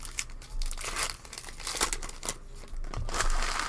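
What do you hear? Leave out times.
Foil trading-card pack wrappers being torn open and crinkled by hand, in repeated bursts of tearing and crinkling with a few sharp clicks as cards are handled.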